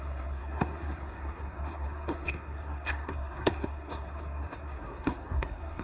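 Tennis rally on an outdoor hard court: a string of sharp pocks from racket strikes and ball bounces, several seconds apart and unevenly spaced. A low steady rumble runs underneath and stops about five seconds in.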